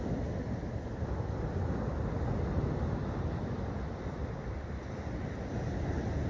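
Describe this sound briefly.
Storm surf breaking and washing up the shore.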